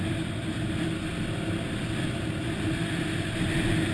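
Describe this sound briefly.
Yamaha WR250 dirt bike's single-cylinder engine running steadily under way on the trail, heard from a camera mounted on the bike.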